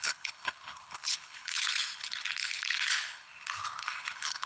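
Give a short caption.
Foil wrapper being peeled off a stick of butter by hand, crinkling and rustling.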